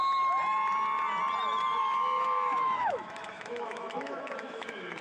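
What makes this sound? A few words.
crowd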